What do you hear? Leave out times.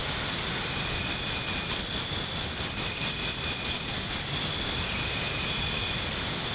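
Insects trilling outdoors.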